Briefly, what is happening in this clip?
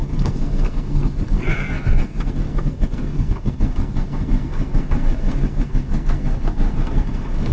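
Car engine idling with a steady low hum, heard from inside the cabin, with three brief louder noises over it.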